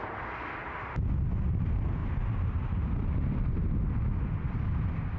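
Airbus A350's Rolls-Royce Trent XWB jet engines on the runway. A quieter hiss gives way, about a second in, to a loud, steady, deep rumble of takeoff thrust, with wind buffeting the microphone.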